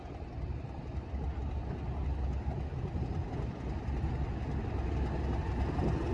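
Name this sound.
diesel locomotive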